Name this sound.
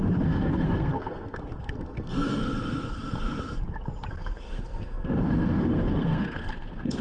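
underwater bubbles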